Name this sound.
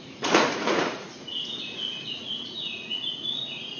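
socket wrench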